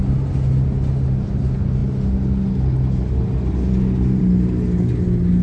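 A motor vehicle engine running steadily with a low hum, its pitch dropping slightly about four and a half seconds in.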